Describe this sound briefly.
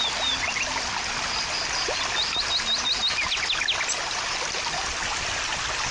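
Forest ambience.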